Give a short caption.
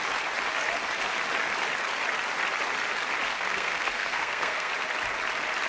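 A large audience applauding steadily.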